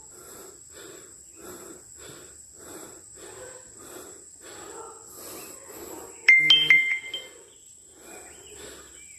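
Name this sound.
breathing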